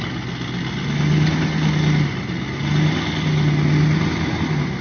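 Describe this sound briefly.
Pickup truck engines running and revving, the pitch rising and falling.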